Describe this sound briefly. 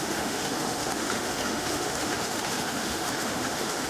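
Pork, kabocha squash and long beans sizzling and bubbling in a nonstick frying pan, stirred now and then with a wooden spatula that gives small taps and scrapes.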